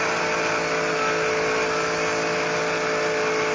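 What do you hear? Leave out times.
Radio-controlled helicopter's motor and rotors running at a constant speed, heard from a camera mounted on the helicopter: a steady whine whose pitch does not change.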